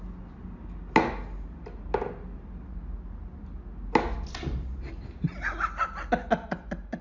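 Wooden clacks from a Carno wooden whack-a-mole cat toy as its pegs are pushed and the toy mice pop up through the holes: four sharp single knocks, a second or so apart, then a quicker run of lighter taps near the end, over a low steady hum.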